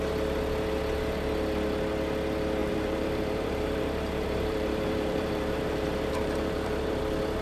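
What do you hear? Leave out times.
Caterpillar C7 inline-six diesel of a bucket truck running at a steady speed, powering the hydraulics while the aerial boom is worked.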